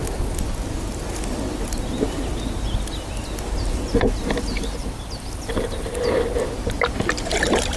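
Gentle water sloshing with a low, muffled rumble, and two faint knocks about four and seven seconds in.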